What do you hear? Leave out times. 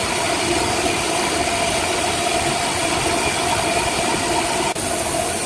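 Horizontal band sawmill running, its band blade cutting lengthwise through a log: a steady machine hum with a constant hiss.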